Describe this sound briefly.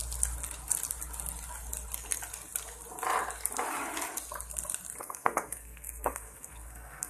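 Pot of rice pulao simmering over a low gas flame: the last of the liquid bubbling and crackling under the rice as a faint, steady hiss with many small pops. This bubbling is the sign that the rice is ready to be covered and steamed.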